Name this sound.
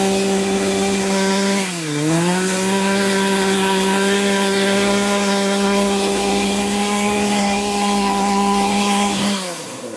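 brush cutter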